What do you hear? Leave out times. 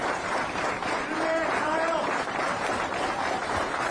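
A crowd applauding steadily, with a few cheers and shouts mixed in, after a speech.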